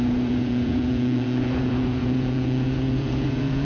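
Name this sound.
motorcycle engine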